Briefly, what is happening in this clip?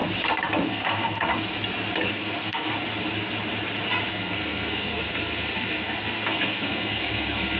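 Steady hiss and low hum of a working kitchen while gravy cooks on the stove.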